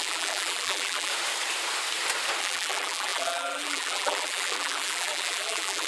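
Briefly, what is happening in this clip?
A heavy hailstorm with rain: a steady, loud downpour dense with sharp clicks as large hailstones strike pavement, roofs and metal.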